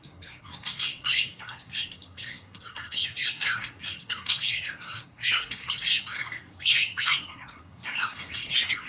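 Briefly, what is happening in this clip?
Pet parrots, an African grey among them, squawking and chattering.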